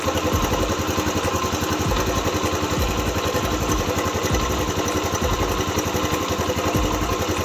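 Single-cylinder air-cooled motorcycle engine idling steadily with an even, fast pulse. It is running normally with a transparent spark plug cap fitted.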